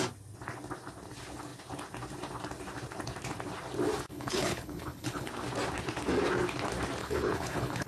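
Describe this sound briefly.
Coconut-milk banana payasam simmering in an aluminium kadai.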